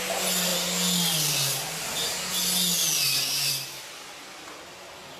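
Electric power tool motor running with a loud hissing grind, its pitch sagging twice as if under load, then dying away about three and a half seconds in.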